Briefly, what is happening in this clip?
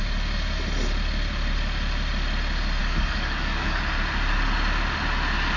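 Exhaust of a BMW E91's straight-six diesel running through a downpipe and straight pipe with the front muffler deleted, heard at the tailpipe. The car rolls to a stop and the engine settles to a steady idle rumble.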